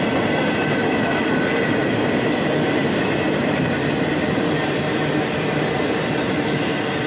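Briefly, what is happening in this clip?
Double-stack intermodal well cars of a CSX freight train rolling past: a steady roar of steel wheels on rail.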